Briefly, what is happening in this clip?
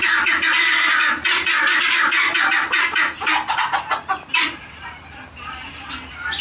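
A flock of helmeted guineafowl calling loudly in a fast, continuous chatter of repeated notes.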